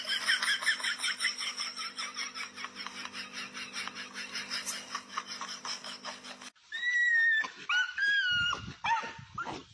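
A dog making a rapid run of high-pitched yelps and whines, several a second, over a steady low hum. After a sudden break about six and a half seconds in, a few long high whines that bend up and down.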